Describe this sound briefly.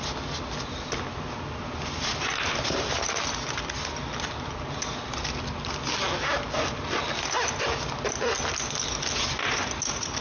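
Cables and small gear being packed into a zippered fabric tech organizer case.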